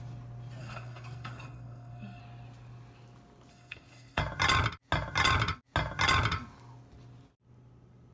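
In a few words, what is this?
baking dish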